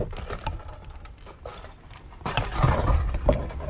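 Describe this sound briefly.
Irregular knocks, clicks and clinks of a tree climber's ropes, carabiners and pole tool being handled, over a steady low rumble of wind on the microphone.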